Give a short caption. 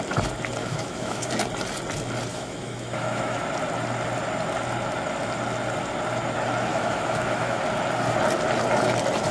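Thickened, reduced pineapple juice simmering and bubbling in a pot on low heat as it cooks down toward caramel.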